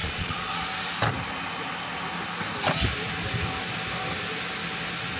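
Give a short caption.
Bambu Lab H2D 3D printer running mid-print.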